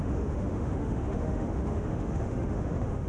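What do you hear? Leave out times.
Cessna 150's Continental O-200 four-cylinder engine holding cruise power at about 2,500 RPM, a steady loud drone heard from outside the airframe with wind rushing over the microphone.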